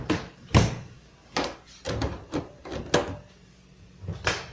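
A series of irregular knocks and thuds, about seven or eight, as things are handled in a kitchen; the loudest comes about three-quarters of a second in.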